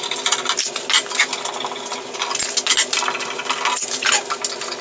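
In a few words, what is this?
chisel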